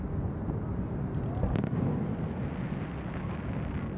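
Aerial fireworks bursting: a continuous low rumble of booms, one sharp crack just under two seconds in, and a spell of fine crackling around it.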